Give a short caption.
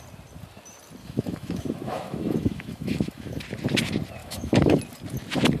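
Hoofbeats of a horse cantering on a sand arena footing.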